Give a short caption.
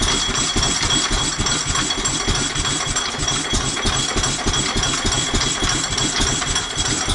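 A vintage stationary engine runs with a fast, even beat, driving a Fortuna power hacksaw through a long flat belt while the saw works back and forth.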